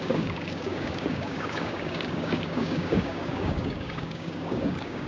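Wind buffeting the microphone and choppy water slapping against a small boat's hull, with a steady low hum underneath.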